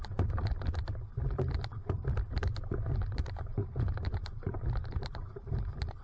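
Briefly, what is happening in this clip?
Single outrigger canoe (va'a) being paddled hard through choppy water: repeated splashes of the paddle blade and water slapping against the hull, over a heavy low rumble of wind on the hull-mounted camera's microphone.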